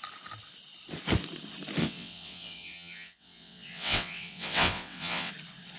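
A steady high-pitched insect drone, with scattered sharp snaps and crunches of someone moving through dry undergrowth. The sound cuts out briefly just past the middle.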